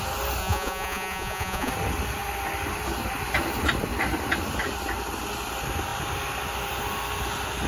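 Cat 316E L excavator's diesel engine running under hydraulic load as the boom and bucket lift, a deep steady rumble with a steady whine over it. A quick run of short, high squeaks comes about three and a half seconds in.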